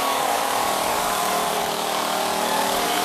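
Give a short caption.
An unconverted two-stroke chainsaw running on hemp fuel, revved up and down over and over, its pitch rising and falling.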